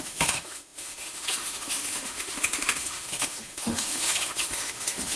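Tap water running and splashing into a stainless-steel sink, with scattered sharp clinks and scrapes of a knife working the hoof end of a beef trotter.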